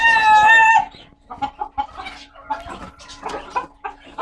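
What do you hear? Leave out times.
Gold-laced Polish chickens.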